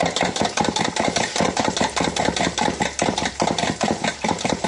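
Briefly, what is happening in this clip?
Raw eggs being beaten by hand in a plastic mixing bowl.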